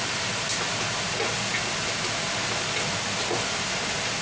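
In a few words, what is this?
water heater panel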